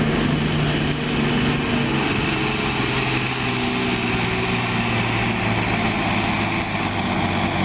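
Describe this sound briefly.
Farm tractor's diesel engine working hard under full load as it drags a weight-transfer pulling sled, holding a steady pulling note that shifts slightly in pitch through the run. A voice is heard over the engine.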